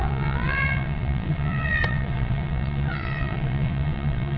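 Cat meowing three times, short calls about a second apart, the first rising in pitch; a sharp click sounds during the second meow.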